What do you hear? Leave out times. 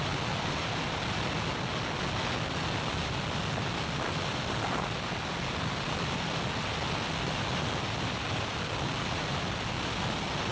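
Steady rush of wind noise on the microphone of a Yamaha YZF-R3 sport bike ridden flat out at about 160–170 km/h, on a top-speed run. The noise is even throughout and heaviest in the low end.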